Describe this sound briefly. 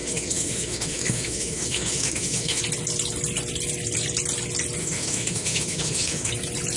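Steady running, splashing water with a faint steady hum underneath, as from the water feature of a snake vivarium.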